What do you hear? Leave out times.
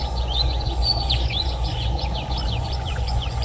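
Small birds chirping in rapid, ticking trills over a steady low background noise.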